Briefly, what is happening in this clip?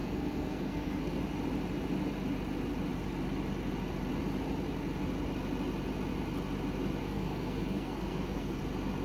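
JCB 3DX backhoe loader's diesel engine running steadily at a constant pitch while the backhoe arm digs and swings.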